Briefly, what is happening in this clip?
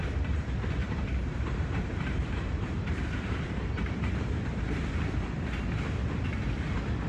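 Freight train boxcars rolling past steadily, a continuous rumble of wheels on rail.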